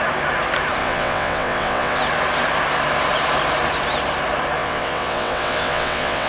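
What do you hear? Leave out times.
Long passenger train rolling away on the track, a steady noise of wheels on rail.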